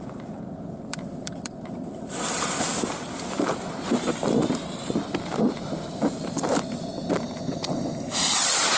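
Nico Metalhead SP-700 firework rocket lifting off with a hiss about two seconds in, followed by scattered clicks and pops and a loud rushing hiss near the end.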